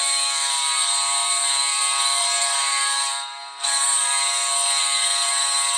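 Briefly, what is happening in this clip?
Tampa Bay Lightning arena goal horn blowing.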